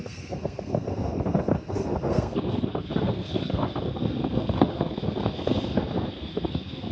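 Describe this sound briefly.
Union Pacific mixed freight train of covered hoppers and tank cars rolling past: a steady rumble of steel wheels on rail, with frequent clicks and clacks.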